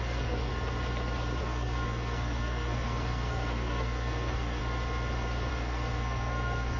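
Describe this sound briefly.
LS MT125 compact tractor's diesel engine running at a steady speed while its rear box blade scrapes and drags gravel along the drive.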